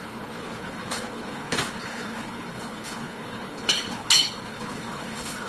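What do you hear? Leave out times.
Rice, tuna and broccoli sizzling in a frying pan while a spoon scrapes and clinks against the pan as the food is stirred.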